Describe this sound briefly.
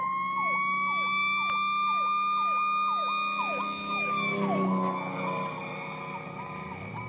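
Fire apparatus siren, heard from inside the cab of the responding vehicle.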